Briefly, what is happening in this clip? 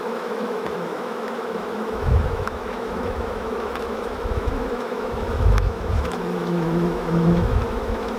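Swarm of honeybees buzzing steadily around an opened hive.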